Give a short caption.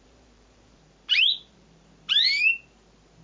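Domestic canary singing.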